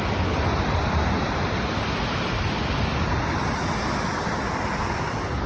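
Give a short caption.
Wind buffeting a phone's microphone outdoors: a steady, gusting rush of noise, heaviest in the low end.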